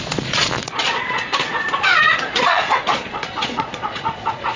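Chickens clucking, with a couple of louder calls about two seconds in and a quick, regular run of clucks in the second half.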